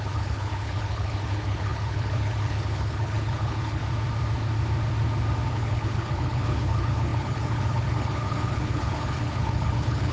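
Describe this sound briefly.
Diesel freight locomotives running as they approach and pass, a low rumble that grows steadily louder. Their air horn sounds three blasts.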